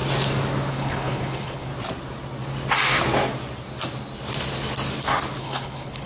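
Scattered light clicks and brief rustles from a handheld phone being moved and handled, over a faint steady low hum.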